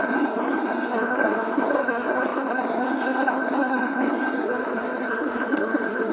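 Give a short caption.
Model train running along the track: a steady small-motor whir with a constant high whine, and the rolling of the cars' wheels on the rails, heard from a camera riding on the train. A couple of faint clicks break in.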